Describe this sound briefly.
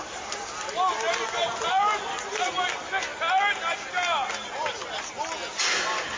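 Several voices of football players and coaches shouting and calling out at once across the field, overlapping.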